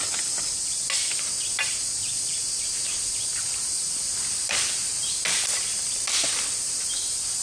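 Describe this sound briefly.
A machete chopping through brush and saplings: about a dozen sharp, irregular strikes. Behind them a steady high insect buzz runs throughout.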